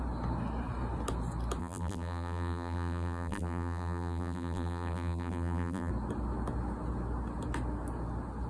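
A handful of sharp, scattered clicks from working a laptop while browsing, the loudest about three and a half seconds in and another near the end, over a low steady hum.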